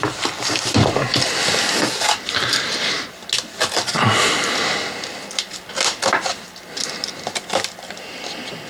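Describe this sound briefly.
Panini cardboard shipping case being cut along its taped seam and pulled open: faint scraping and tearing of cardboard and packing tape.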